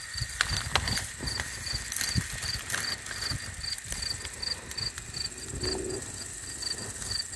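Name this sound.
cricket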